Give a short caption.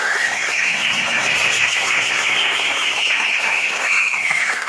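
Audience applauding.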